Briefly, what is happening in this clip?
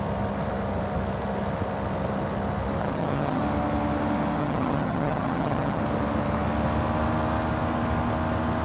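Powered paraglider (paramotor) engine and propeller running steadily in flight, a droning note with several overtones.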